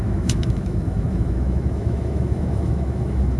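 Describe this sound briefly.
Car driving on a city street: a steady low rumble of engine and tyre noise, with a few faint clicks.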